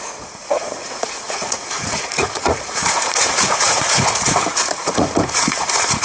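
Footsteps crunching on a dry forest path: irregular crackles and clicks that start about half a second in and grow denser.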